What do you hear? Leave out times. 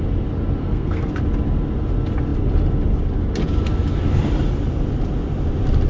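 Car driving on a wet road, heard from inside the cabin: steady low engine and tyre rumble, with a few short knocks from bumps in the road.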